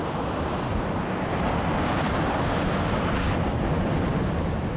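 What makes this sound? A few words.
wind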